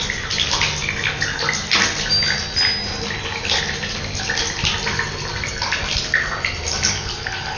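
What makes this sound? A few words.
running water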